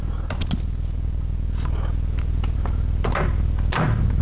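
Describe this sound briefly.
Hand tools working on the shock absorber mounting bolt of a Land Rover axle.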